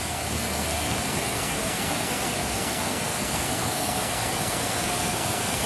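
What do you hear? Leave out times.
New York City subway train on an elevated track running with a steady rumble and hum.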